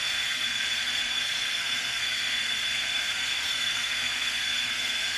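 Steady cruise noise of a single-engine Piper Cherokee, heard mostly as an even hiss with a thin, steady high whine and little low drone, as picked up through the aircraft's headset intercom.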